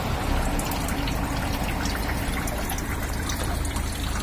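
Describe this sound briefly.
Water trickling and dripping down a roadside drain.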